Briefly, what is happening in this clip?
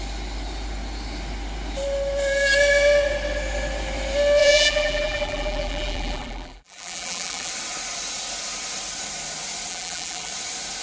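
Whistle of the Southern Railway Merchant Navy Class steam locomotive 35018.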